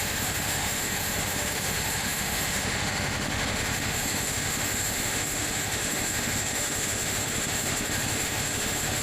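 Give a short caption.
Large band sawmill running steadily, its vertical blade ripping lengthwise through a big teak log.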